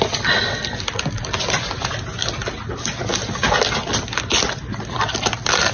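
Crinkling and tearing of the clear plastic wrap on a Funko mystery mini box as it is pulled open by hand, with a few sharp clicks, the loudest about three and a half and four and a half seconds in.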